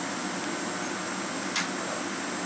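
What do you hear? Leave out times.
Steady cabin noise of a Boeing 777-200ER taxiing, heard from inside the cabin: engines at idle and air-conditioning hum, with a few faint held tones.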